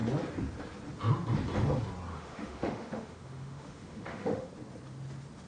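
A handful of sharp knocks and bumps, the loudest right at the start and the rest spaced a second or so apart, like objects being handled and set down on a desk. It goes quieter in the last second or so.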